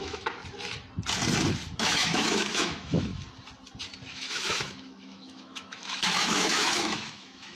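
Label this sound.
shovel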